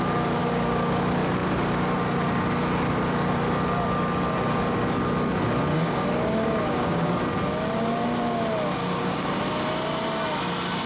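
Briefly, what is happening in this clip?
BMW 3 Series coupe running on a chassis dynamometer: a steady, loud mix of engine and spinning rollers.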